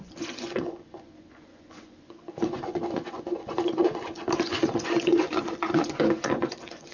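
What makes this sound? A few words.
water splashing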